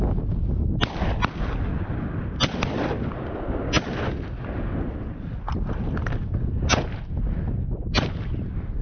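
Shotgun shots at quail: about seven sharp reports at irregular intervals, two of them in quick succession early on, over a steady low rumble.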